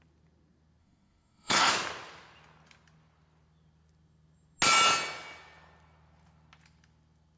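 Two suppressed rifle shots about three seconds apart from a .308 Winchester Remington 700 bolt-action rifle fitted with a Griffin Armament DL7 suppressor. Each is a sharp crack that dies away within about a second, and the second is followed by a metallic ring.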